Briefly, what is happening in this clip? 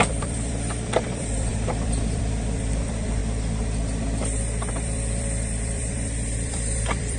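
New Holland Kobelco E50.2 mini excavator's diesel engine running steadily as it digs.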